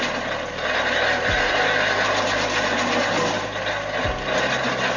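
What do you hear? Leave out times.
Tractor-driven R-120 firewood cutter running, its cutter chopping fed branches into short firewood pieces over the tractor's engine.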